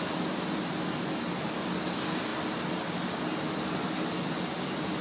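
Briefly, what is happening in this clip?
Steady loud rushing noise of a hot-dip galvanizing plant around the flux and zinc tanks, swelling a few times.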